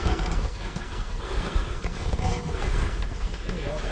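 Indistinct voices over a low, steady rumble on the microphone, with scattered footsteps on a paved path.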